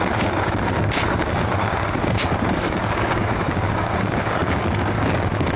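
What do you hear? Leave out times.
Onboard sound of a turbine-powered unlimited hydroplane running flat out on the water: a loud, steady, dense rush of engine and water noise, with wind buffeting the microphone and scattered short crackles.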